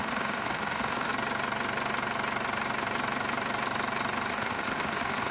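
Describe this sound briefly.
Massey Ferguson 590 Turbo diesel tractor engine idling steadily with a knocking diesel clatter, still warming after a cold start in frost.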